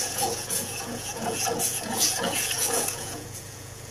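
A metal spoon stirring liquid in a stainless steel saucepan, scraping and tapping against the pan in soft, irregular strokes that thin out near the end, over a steady low hum.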